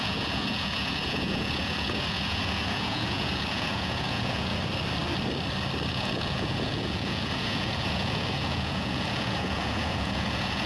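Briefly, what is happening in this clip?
Avro Lancaster bomber taxiing on its four Merlin V12 engines, running together at taxiing power in a steady, loud, deep drone.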